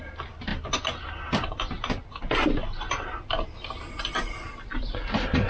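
Light, irregular metallic clicks and taps as a piston and its wrist pin are handled and lined up on the little end of a Lambretta engine's connecting rod.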